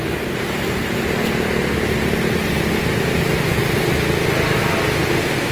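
Steady low motor rumble with a faint hum, growing slightly louder toward the end.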